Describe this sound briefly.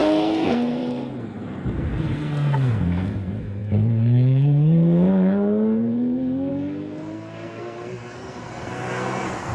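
Porsche 911 GT3's naturally aspirated flat-six engine revving hard through the gears: the pitch climbs sharply, drops back at each upshift or lift-off and climbs again, over and over.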